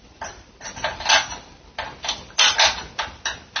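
Scattered small clicks and taps of wire leads and alligator clips being handled and set against a battery bank's bolted terminals and copper busbars, the loudest about two and a half seconds in.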